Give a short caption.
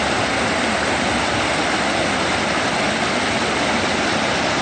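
Small waterfall rushing steadily as water pours through a gap in a stone weir and runs down over granite rock slabs.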